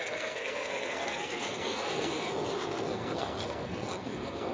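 Loud, steady rush of jet engine noise from an F/A-18F Super Hornet making a low, fast pass, loudest around the middle.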